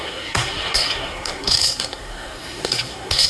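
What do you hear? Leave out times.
Poker chips clicking together at a poker table.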